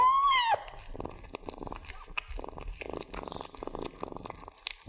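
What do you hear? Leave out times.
Kitten chewing and tearing at a raw bone-in steak: a steady run of small, wet, crunchy clicks from its teeth on meat and bone.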